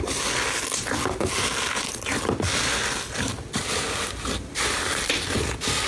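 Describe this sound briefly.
Hand squeezing and pressing foamy, air-filled slime: a dense, irregular crackle of tiny bubbles bursting, with many sharp pops.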